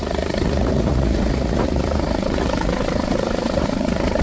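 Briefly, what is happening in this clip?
Sécurité Civile EC145 rescue helicopter hovering low, a steady rotor and turbine drone with a constant pitch.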